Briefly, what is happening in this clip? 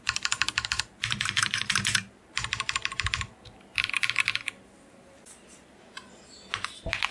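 Typing on a stock Monsgeek M1 mechanical keyboard with Tecsee Carrot switches: long runs of quick keystrokes.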